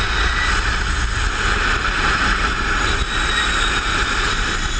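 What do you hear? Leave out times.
Zipline trolley's pulley wheels running down the steel cable, a whine that climbs in pitch as the ride picks up speed, holds high.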